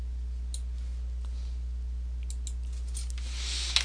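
A few faint computer mouse clicks, scattered and irregular, over a steady low electrical hum. The sharpest click comes near the end.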